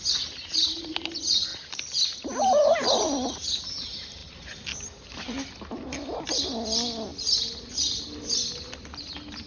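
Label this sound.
kitten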